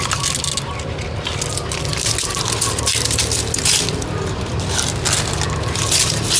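Dry fallen leaves crackling and rustling underfoot, as irregular short crackles with a sharper one about two and a half seconds in.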